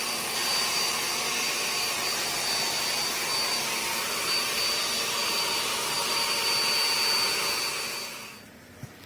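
Handheld hair dryer blowing steadily, with a thin high whine over the rush of air, heating vinyl wrap; it cuts off about eight and a half seconds in.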